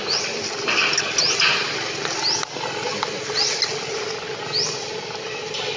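A bird repeating a short, high, rising call about once a second, faint against the forest background, with one sharp click about two and a half seconds in.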